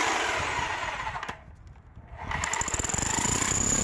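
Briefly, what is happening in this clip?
Parkside Performance PPBH 1600 A1 corded SDS-Max hammer drill in chisel mode, hammering a chisel bit into a concrete paving block and breaking it apart.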